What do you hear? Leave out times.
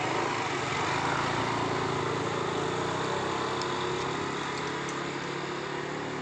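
Street traffic running past: the steady hum of motorcycle and car engines going by on the road.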